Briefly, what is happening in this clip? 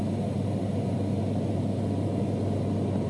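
Airliner cabin noise on final approach: a steady low rumble of the jet engines and rushing air heard from inside the cabin.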